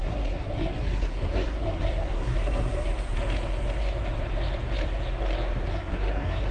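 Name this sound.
wind noise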